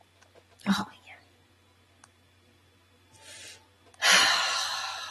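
A near-silent pause holding a short vocal sound about half a second in, then a long breathy exhale from about four seconds in that fades away over a second and a half: a person sighing.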